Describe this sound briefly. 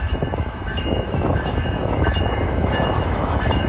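BNSF 1637, an EMD SD40-2 diesel locomotive, rumbling past close by as its air horn sounds several blasts.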